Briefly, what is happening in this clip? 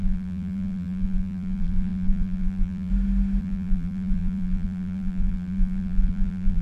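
Steady airliner cockpit noise with the jet engines running as the aircraft rolls along the runway: a deep rumble under a constant hum, with no change in pitch.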